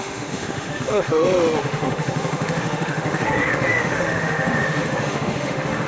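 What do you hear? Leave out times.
Bajaj Pulsar motorcycle's single-cylinder engine running steadily at low road speed, with an even, fast exhaust beat.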